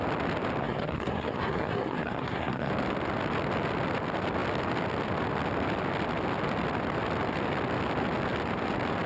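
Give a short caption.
Steady, unchanging rush of wind and propeller noise from an X8 FPV model aircraft cruising, picked up by the GoPro it carries, with a faint thin high tone held throughout.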